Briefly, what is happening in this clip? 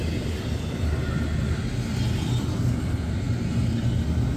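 Double-stack container train rolling past at close range.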